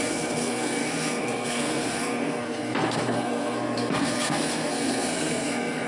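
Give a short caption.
Corded electric hair clipper running steadily with no guard attached, buzzing while it shaves the sides of a toddler's head. Several brief knocks break through.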